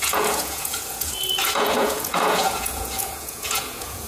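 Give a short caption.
Asafoetida sizzling in hot ghee in a nonstick pot while a wooden spatula stirs and scrapes the pan bottom, about seven strokes.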